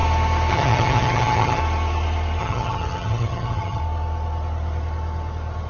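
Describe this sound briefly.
Link-Belt truck crane's diesel engine idling steadily with an even, unchanging hum.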